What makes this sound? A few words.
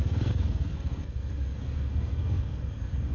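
motorcycle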